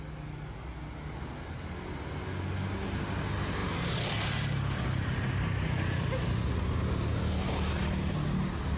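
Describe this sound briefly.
Street traffic.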